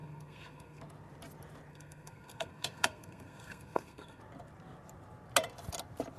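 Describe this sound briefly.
Hand ratchet wrench clicking while tightening the nuts on the carburetor mounting studs of an Onan QG 4000 generator.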